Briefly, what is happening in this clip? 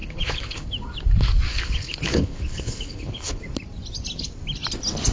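Chicks and ducklings peeping in quick, high chirps, with a few rustles and knocks.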